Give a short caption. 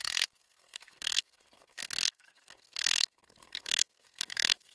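Hammer driving nails into a plywood frame.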